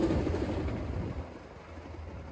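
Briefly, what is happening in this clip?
Tri-Rail commuter train of bilevel coaches rolling past close by, its wheels rumbling and rattling on the rails.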